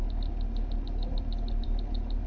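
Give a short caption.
Cockatiel chicks giving their food-begging calls in the nest box: a fast, rhythmic run of high pulses that keeps going, over a steady electrical hum.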